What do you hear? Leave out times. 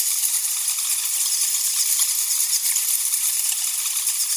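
A colony of grey-headed flying foxes chattering at their daytime roost: a steady, dense din of high-pitched squeaks and crackling clicks from many bats at once.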